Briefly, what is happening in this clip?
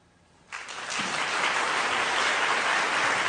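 Concert audience applauding.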